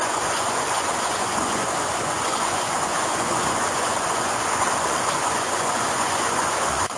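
Rain falling steadily, an even hiss without pauses. About a second before the end it drops abruptly to a slightly lower level.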